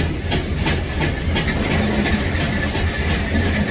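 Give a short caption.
A machine running steadily, a low rumble with a fast, even clatter over it.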